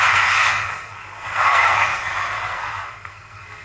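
Skis scraping on the slalom snow through the turns in two hissing swishes, the second shorter, then fading away, heard through a TV speaker.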